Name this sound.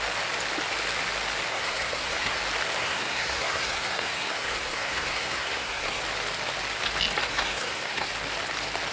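rain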